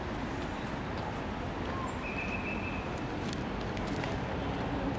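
Steady city road traffic noise from passing cars, with a short high-pitched tone about two seconds in.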